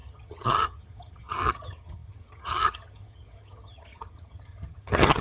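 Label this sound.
bird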